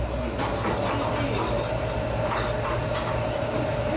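Restaurant dining-room ambience: a steady low hum and a steady higher tone under faint background voices, with a few light clicks about a second and two and a half seconds in.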